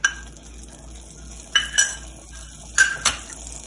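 A spoon clinking and scraping against a small frying pan as fried cashews and raisins are knocked out of it into the stew pot: about five sharp, ringing clinks, two pairs of them about a second apart and one single clink just after the start.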